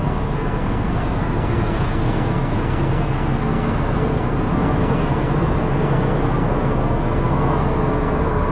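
Railway station platform din beside a standing train: a loud, steady mechanical drone with a faint constant hum, and no single event standing out.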